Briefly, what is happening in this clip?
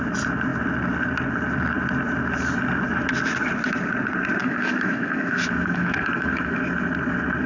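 Wheels of a dog-drawn mushing rig rolling on tarmac: a steady rolling hum with scattered ticks and rattles.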